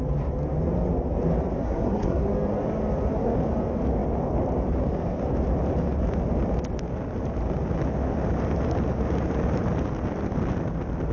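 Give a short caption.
Folkrace (jokkis) race car's engine running hard under racing load, heard from a camera mounted on the car.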